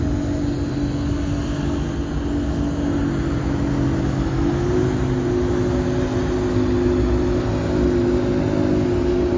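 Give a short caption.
Low, steady engine drone of a passing cargo freighter over a rumbling hiss.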